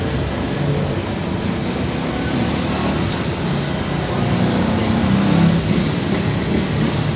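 A motor vehicle engine running nearby over a steady background hiss, growing slightly louder near the end.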